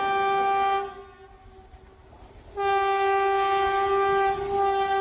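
Train horn sounding two long, steady blasts on one pitch: the first stops about a second in, and the second starts just before the three-second mark and holds for about two and a half seconds.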